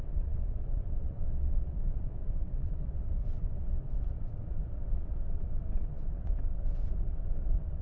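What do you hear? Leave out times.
Steady low rumble of a car driving at road speed, heard from inside the cabin, with a few faint ticks here and there.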